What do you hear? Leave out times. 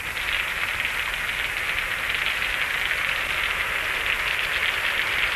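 Steady rain falling, a dense fine patter of drops.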